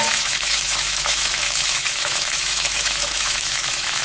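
Red fish fillets frying in a pan of butter and sunflower oil: a steady, dense sizzle full of small crackling pops. It cuts off suddenly near the end.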